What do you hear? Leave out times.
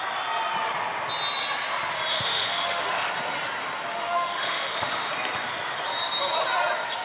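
Busy indoor volleyball hall: many voices chattering and calling across the courts, short high sneaker squeaks on the sport-court floor, and volleyballs being hit and bouncing, all echoing in the large hall.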